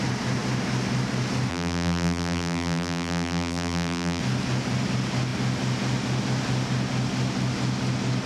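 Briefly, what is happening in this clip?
Outboard boat engine running steadily at speed, a constant low drone with a fast, even pulsing, over a continuous hiss of spray and wind.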